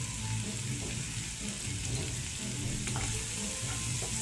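Chopped vegetables sizzling in a nonstick frying pan while a wooden spatula stirs them, with a few light knocks of the spatula against the pan in the second half.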